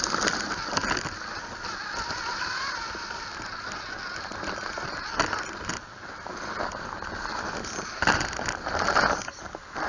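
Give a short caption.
Small RC crawler truck's electric motor and gears whining as it crawls over dirt and tree roots.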